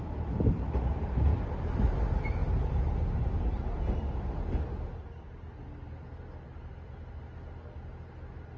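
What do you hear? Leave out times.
JR East KiHa 100 diesel railcar running into the platform and past at close range.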